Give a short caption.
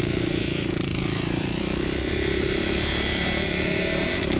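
Enduro motorcycle engine running loud and continuous while riding, heard close up from on board the bike.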